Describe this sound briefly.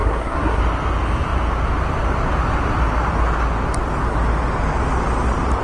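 Steady vehicle and road noise, mostly a deep, even rumble, from moving with a heavy-haul truck and lowbed trailer convoy through traffic.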